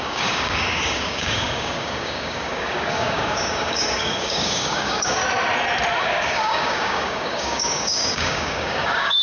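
Basketball bouncing on a hardwood gym floor, with short high squeaks of sneakers and players calling out, all echoing in a large hall. The voices are loudest about five to six seconds in.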